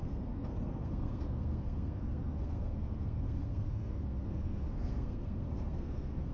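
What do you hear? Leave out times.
Steady low road and engine rumble heard from inside a moving motorhome's cab, driving through a road tunnel.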